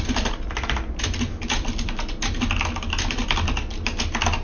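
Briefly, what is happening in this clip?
Typing on a computer keyboard.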